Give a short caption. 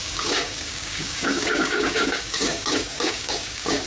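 Metal spatula scraping and tossing glass noodles, minced pork and cabbage around a wok over a steady frying sizzle.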